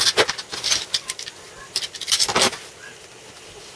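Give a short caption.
Utility knife blade carving and scraping inside a hole in a small wooden block: a string of short, scratchy scrapes and clicks.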